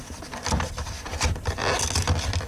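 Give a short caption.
A cardboard card-game deck box being opened by hand, with scraping, crinkling and crackling from the flaps and the wrapping inside.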